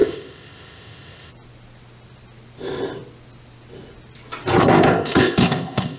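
Knocks and clattering: one short knock, a brief scrape about three seconds in, then a loud run of bangs and rattles around five seconds in as the camera is jostled, over a steady low hum.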